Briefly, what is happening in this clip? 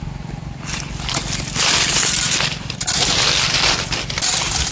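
A metal coconut-tree climbing device and its chain being fitted around a palm trunk: light metallic clicks and clinks.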